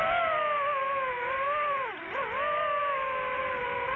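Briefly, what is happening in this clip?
Quadcopter drone's motors and propellers giving a steady whine whose pitch dips and rises again several times as the throttle changes.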